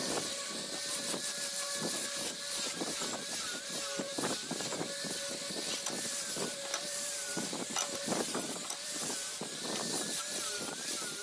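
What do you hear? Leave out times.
Angle grinder with a sanding disc running continuously while it sands a curved wooden chair leg. Its motor whine wavers slightly in pitch as the disc is pressed into the wood, over a constant hiss of the abrasive on the wood.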